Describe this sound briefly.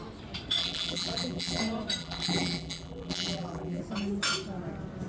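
Café bar crockery and cutlery: coffee cups, saucers and spoons clinking in sharp, irregular knocks, with voices chattering behind.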